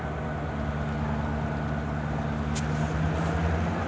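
Diesel locomotive engine working hard under load, a steady low drone that grows slightly louder: the locomotive is struggling to move its train.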